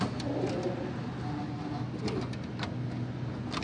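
A steady low hum with scattered clicks and knocks.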